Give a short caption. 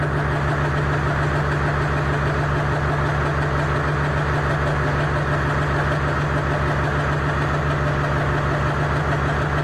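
Diesel engine of a modified pulling tractor idling steadily and loudly through its open vertical exhaust stack, blowing thick dark smoke.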